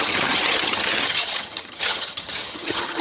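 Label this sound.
handbag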